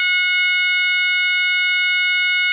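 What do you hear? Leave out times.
An old System Sensor MASS horn strobe's MA sounder sounding one continuous, steady horn tone.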